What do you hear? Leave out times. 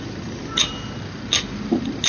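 Sharp metallic clicks from a 1930s Orlik 153 petrol lighter and its small metal parts being handled and worked.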